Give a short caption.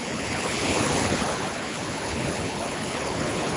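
Small waves breaking and washing up a sandy beach.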